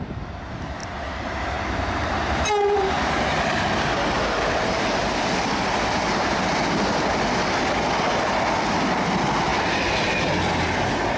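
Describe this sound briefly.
A locomotive-hauled express passenger train running through the station on the far line, with heavy wheel and rail noise.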